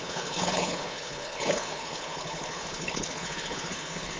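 Small quad bike's engine running at a distance, faint and steady, swelling slightly just under a second in.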